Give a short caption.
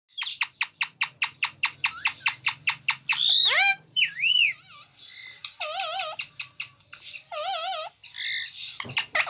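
Indian ringneck parakeet calling in bursts.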